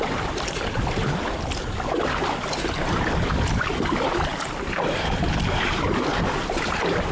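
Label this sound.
kayak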